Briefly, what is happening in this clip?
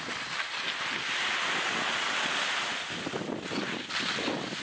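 Wind rushing over the camera microphone with skis scraping over snow during a downhill ski run.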